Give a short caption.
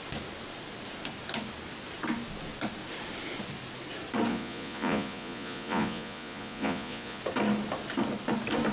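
Sparse, irregular light clicks and ticks from a milling machine's boring head being turned slowly by hand, its boring cutter at the aluminium bore, with no spindle motor running.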